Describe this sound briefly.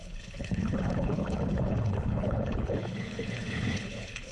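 Scuba diver breathing through a regulator, heard underwater.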